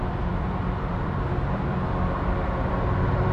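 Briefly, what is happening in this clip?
Class 66 diesel-electric locomotive's EMD two-stroke V12 engine running with a steady drone, growing steadily louder as it approaches at the head of a loaded stone train.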